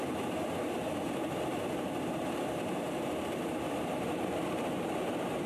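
Steady in-flight drone of aircraft engines and rushing air, heard from aboard an aircraft during aerial refuelling.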